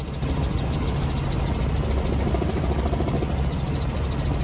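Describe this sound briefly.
Helicopter cabin noise: the steady low drone of the engine and rotor, with a throbbing hum at the bottom.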